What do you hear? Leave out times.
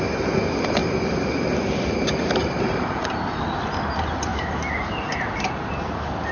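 Small birds chirping in short calls over a steady rushing background, with a few light clicks and knocks.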